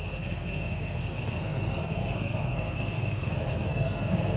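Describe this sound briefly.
Insects droning in the forest: a continuous, steady high-pitched whine over a low background rumble.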